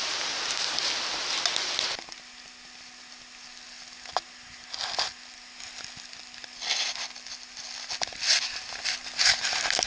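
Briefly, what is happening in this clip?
Footsteps crunching through dry fallen leaves on a forest trail, faint and intermittent.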